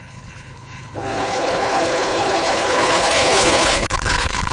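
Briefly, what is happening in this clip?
Multi-chime diesel locomotive horn of a BNSF-led freight train sounding for a grade crossing.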